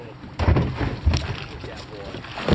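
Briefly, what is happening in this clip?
A hooked cobia thrashes and splashes at the surface beside the boat as it is gaffed.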